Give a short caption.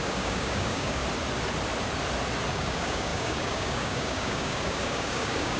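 Mountain river water rushing steadily over rocks in a small cascade into a pool.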